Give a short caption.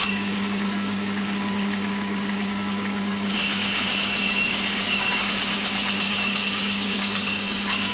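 Metal lathe running under power, turning a flange with the cutting tool throwing off long chips.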